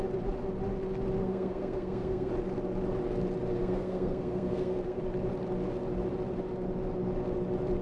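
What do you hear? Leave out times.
Ski-Doo Renegade Enduro's 900 ACE Turbo three-cylinder four-stroke engine running steadily as the snowmobile cruises along the trail.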